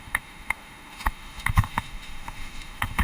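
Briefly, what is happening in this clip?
Close rustling and scuffing through dry leaves and rock, with many irregular sharp clicks and knocks from climbing rope and gear being handled.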